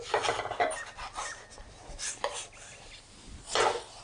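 Wooden spatula scraping and tapping against a stainless-steel frying pan while turning and lifting a flatbread, with one sharper knock about three and a half seconds in.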